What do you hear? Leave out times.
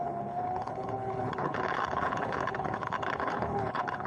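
ATV engine running steadily while riding, its pitch wavering up and down slightly with the throttle.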